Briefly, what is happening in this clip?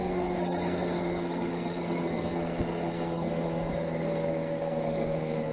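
Vintage 50cc two-stroke moped engine running under way, heard from the rider's seat, its pitch rising and falling as the speed changes.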